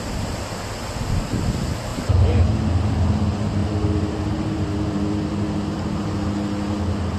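A steady rushing hiss of a river flowing below a bridge, then after a sudden change a steady low machine hum, with a single click near the end.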